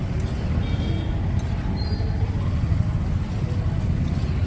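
Steady low rumble of street background noise with road traffic, and a couple of faint brief high tones about one and two seconds in.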